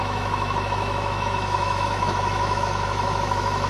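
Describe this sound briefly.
JCB backhoe loader's diesel engine running steadily as the machine works its front bucket through loose soil, its note dipping briefly a few times.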